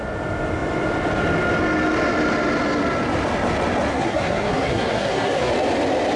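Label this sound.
freight train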